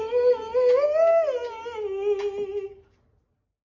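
A woman's solo voice singing a long wordless note, humming or a closed vowel, that climbs in pitch about a second in and eases back down, then fades out about three seconds in, after which the sound cuts to silence.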